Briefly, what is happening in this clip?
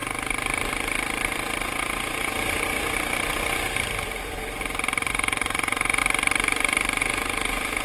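Motorcycle engine running on the move with wind rush on the microphone. It swells as the bike accelerates and eases off between, several times.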